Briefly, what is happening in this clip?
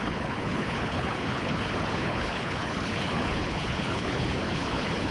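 Loud, steady rush of whitewater churning around a kayak surfing a river wave, heard close to the water.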